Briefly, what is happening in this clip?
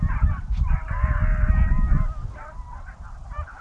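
A pack of beagles baying together in a continuous chorus of many overlapping, wavering howls: hounds giving voice as they run a rabbit.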